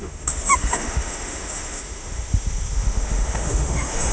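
Low, rough rumble of wind and shallow sea water at the shoreline, with a small bird chirping quick runs of high notes.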